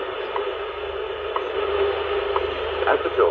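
Shortwave reception of the WWV time station: steady static hiss with a short tick once every second, the station's seconds pulses. A voice starts near the end.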